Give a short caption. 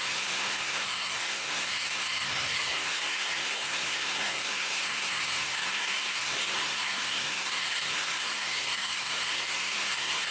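Friction stir welding of aluminium plate: the rotating tool traverses the seam while air jets blow on it, making a steady, loud hiss with a faint low machine hum underneath.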